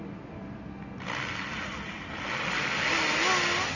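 Electric drill boring a pilot hole for a bolt into a boat's gunnel. The drill starts about a second in and runs with a wavering motor whine that grows louder toward the end, then cuts off.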